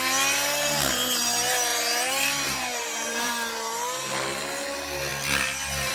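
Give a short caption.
Nitro-engined radio-controlled helicopter flying aerobatics: the high-pitched glow engine and rotor whine rise and fall in pitch over and over as it flips and banks.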